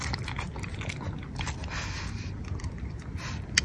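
A Pekingese dog chewing and crunching small treats taken from a hand: a run of short, irregular crunches.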